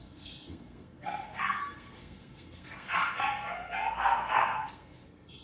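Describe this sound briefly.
A dog making high-pitched calls.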